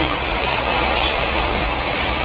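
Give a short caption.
Steady road and traffic noise heard from a moving car on a highway.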